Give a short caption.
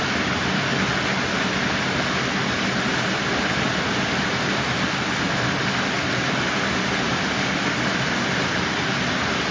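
Small waterfall cascading over rocks into a pool: a steady, even splashing of falling water that does not change.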